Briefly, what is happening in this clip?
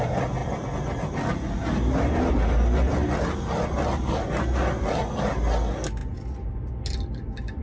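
Hand-held hair dryer blowing air across wet pour paint on a canvas.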